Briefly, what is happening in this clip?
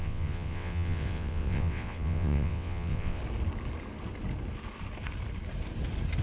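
Wind rushing over the camera microphone and mountain bike tyres rolling over a dirt trail, with frequent small rattles and knocks from the bike over rough ground.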